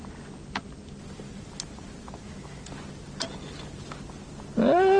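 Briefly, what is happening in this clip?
Light metallic clicks and ticks of an SVD-type side mount being handled on a rifle's dovetail side rail while its clamp tension is being checked.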